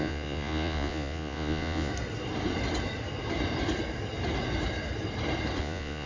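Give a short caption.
Long coal train's hopper wagons rolling past at steady speed: a continuous rumble of wheels on rail, with a thin steady squeal from the wheels over it.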